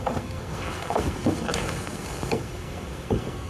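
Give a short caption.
Scattered small clicks, taps and rubbing of pliers and a ferrule-tipped wire being worked into the spring-clamp AC terminal block of a Victron MultiPlus inverter charger.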